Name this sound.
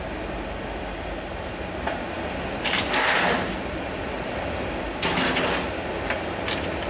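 sliding door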